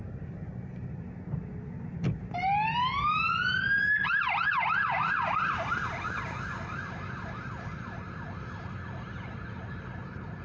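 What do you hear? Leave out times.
Fire department emergency vehicle sirens heard from inside a car, over a steady low rumble.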